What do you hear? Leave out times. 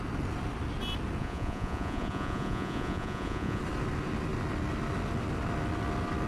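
Yamaha R15's single-cylinder engine running hard at high speed, its note climbing slowly as the bike accelerates, with heavy wind noise on the microphone.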